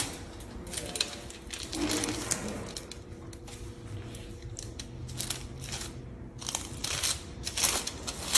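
Aluminium hair-colouring foil crinkling in gloved hands as it is placed and folded under a slice of hair, with a tint brush working product onto it, in short intermittent bursts.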